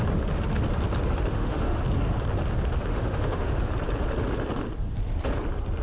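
Loud, steady rumble of a mountain bike descending a downhill trail at speed: wind buffeting the helmet or chest camera's microphone, with tyres and frame rattling over the rough surface. The rumble eases briefly near the end.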